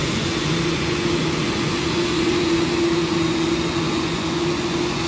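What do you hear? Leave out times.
Steady airport ramp noise: the continuous whine and hum of jet turbines and ground service equipment around a parked airliner, with two constant low hum tones under a wide roar.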